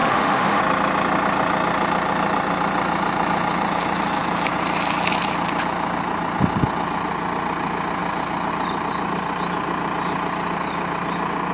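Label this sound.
backhoe engine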